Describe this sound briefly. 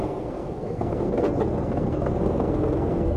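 Racing kart engine running hard, heard from the onboard camera; the revs and level drop briefly a few times as it lifts off for corners.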